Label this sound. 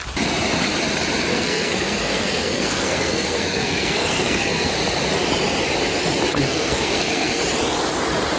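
rain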